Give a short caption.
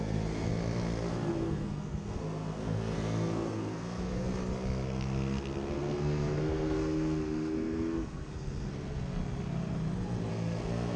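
YCF F125 pitbike's single-cylinder four-stroke engine revving hard, its pitch climbing over and over and dropping off sharply each time the throttle is shut.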